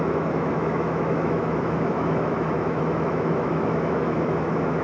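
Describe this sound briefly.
Steady cabin noise of an Airbus A320-232 in flight: the whoosh of its IAE V2500 turbofan engines and the air rushing past the fuselage, heard from a window seat over the wing. A constant low drone runs under it.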